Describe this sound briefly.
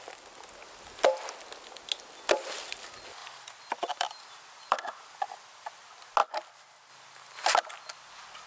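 Wooden maul knocking at a split in an ash log.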